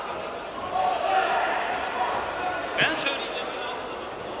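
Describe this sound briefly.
Kickboxing bout in progress: gloved punches and kicks landing and feet thudding on the ring canvas at intervals.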